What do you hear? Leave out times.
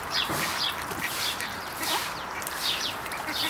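Domestic ducks calling on the water.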